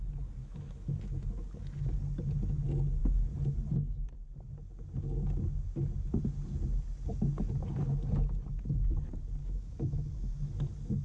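Plastic kayaks drifting side by side: water sloshing against the hulls, with a steady low rumble and many small knocks and clicks from the boats and gear.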